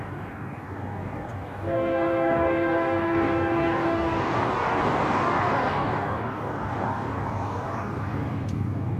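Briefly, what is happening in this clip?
BNSF GE C44-9W diesel locomotives hauling a double-stack container train approach, their rumble slowly growing louder.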